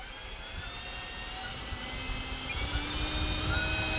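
The 80mm electric ducted fan of a Freewing A-4 Skyhawk RC jet running at part throttle. It makes a rushing blast of air with a whine of several tones, climbing slowly in pitch and getting louder as the fan spools up.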